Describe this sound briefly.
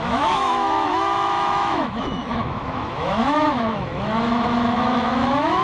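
FPV racing quadcopter's four Lumenier 2204 2300kv brushless motors spinning three-blade props, whining in pitch that swoops up and down constantly as the throttle is punched and cut through flips and dives, over a steady rush of air.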